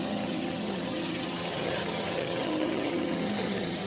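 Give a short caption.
Turbocharged diesel engines of light limited super stock pulling tractors running hard at high, steady revs.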